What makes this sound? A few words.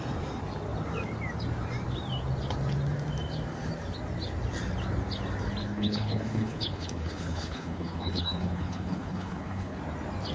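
traffic and birds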